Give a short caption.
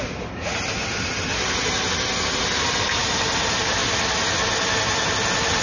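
Power drill boring into a 6x6 spruce fence post with a long bit.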